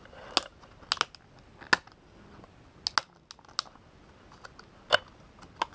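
Fingers and nails handling a discbound paper planner and its packaging: about a dozen sharp clicks and light taps at irregular intervals.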